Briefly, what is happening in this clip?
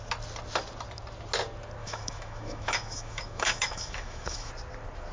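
Footsteps crunching on a thin layer of fresh snow over fallen leaves.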